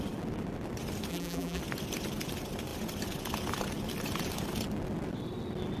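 Wire hand whisk beating a thick cream-cheese and icing-sugar mixture in a bowl: a rapid run of clicking and scraping as the wires strike the bowl. It starts about a second in and stops shortly before five seconds.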